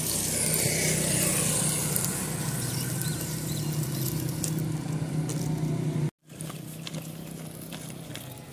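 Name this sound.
vehicle engine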